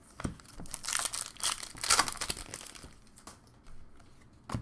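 Wrapper of a hockey card pack being torn open and crinkled by hand, loudest about one to two and a half seconds in, with a few sharp clicks as the cards are handled.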